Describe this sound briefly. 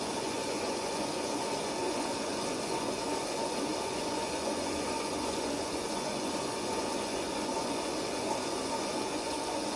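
Hoover Nextra HNL6166 front-loading washing machine taking in water for its prewash: a steady rush of water through the inlet valve and detergent drawer.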